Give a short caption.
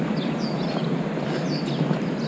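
Small birds chirping, many short falling chirps scattered throughout, over steady street noise and footsteps on a sidewalk.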